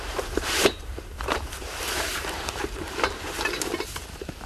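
Irregular crunching and rustling with scattered small clicks and knocks, as of someone moving about on foot and handling camping gear, over a low steady rumble.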